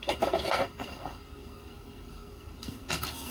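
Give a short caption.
A few light clicks and knocks of small jars and containers being handled and set down on a table.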